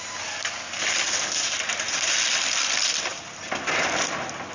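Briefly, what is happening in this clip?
Demolition excavator's hydraulic crushing jaws breaking up building debris, with sharp cracks and knocks.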